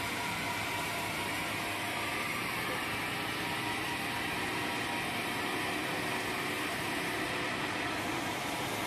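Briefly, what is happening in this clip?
Band sawmill cutting a large slab from a big log: the blade's steady hiss through the wood over the machine's constant hum.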